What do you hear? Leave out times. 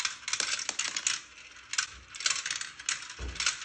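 Marbles rolling and clattering through plastic marble-run tubes and chutes: a rapid, continuous rattle of small clicks.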